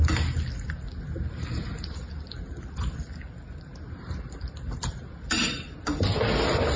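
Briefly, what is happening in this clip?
Metal spoon stirring and scooping wet water beads in a ceramic bowl.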